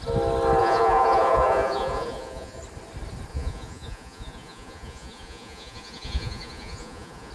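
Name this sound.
train horn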